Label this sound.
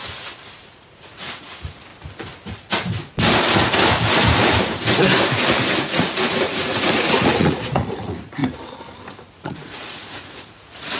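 plastic bag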